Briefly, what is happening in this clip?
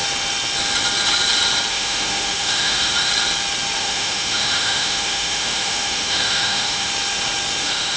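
Homemade metal lathe running, its tool bit turning down a spinning steel shaft.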